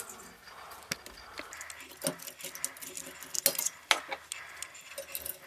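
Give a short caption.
Scattered metallic clinks, taps and scrapes as a microwave magnetron's parts are handled and its ring-shaped ferrite magnet is worked off.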